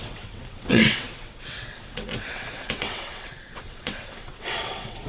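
A person lets out one heavy sigh about half a second in, followed by quieter breathing and small movements.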